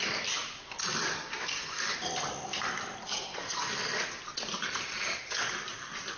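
Six singers performing contemporary extended-technique vocal sounds: scattered mouth clicks, breath noises and short hissing bursts, with a faint held sung tone about two seconds in.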